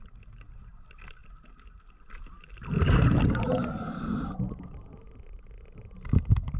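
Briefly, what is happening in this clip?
A diver's breathing heard underwater.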